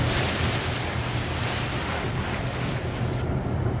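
Plastic protective sheeting rustling and crinkling as it is pulled off a large flat-screen TV. The noise stops shortly before the end.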